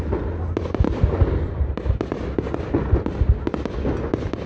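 A fireworks display going off in a dense barrage: many bangs and crackles in quick succession over a steady low rumble.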